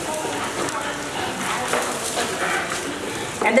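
Indistinct chatter of many voices in a large hall, with no single voice standing out; near the end a woman's voice comes in over the microphone.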